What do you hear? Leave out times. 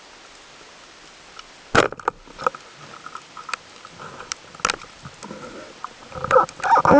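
Underwater sounds of spearfishing for European sea bass.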